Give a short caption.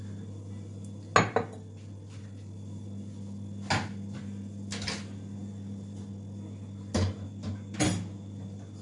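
Scattered knocks and clinks of a pot and kitchen things being handled, about a dozen separate sharp knocks, over a steady low hum.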